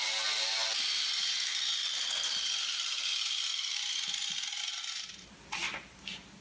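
Angle grinder fitted with a twisted wire wheel running at full speed, switched off about half a second in and winding down with a fading whir over the next few seconds. A couple of light handling clicks near the end.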